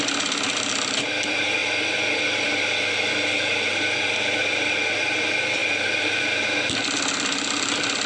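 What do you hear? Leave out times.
Juki 372 (MB-372) industrial button-sewing machine, its motor running with a steady hum.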